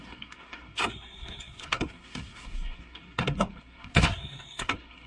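Cordless drill-driver whirring in two short runs, about a second in and again near the end, driving the screws of a dash panel back in and only snugging them lightly so as not to strip them. Knocks and clicks of the tool and the panel being handled come in between.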